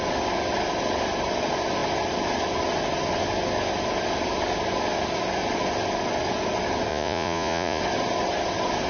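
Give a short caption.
Air compressor for a paint spray gun running steadily, a constant hum.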